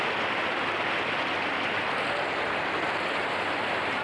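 Shallow river water rushing steadily over a stony bed.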